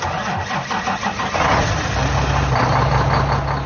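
A vehicle engine cranking with an even, repeating churn, catching with a surge about one and a half seconds in, then settling into a steady idle.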